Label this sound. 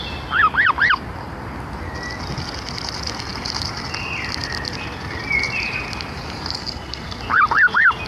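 goose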